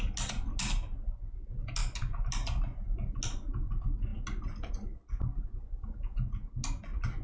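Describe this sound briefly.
Typing on a computer keyboard.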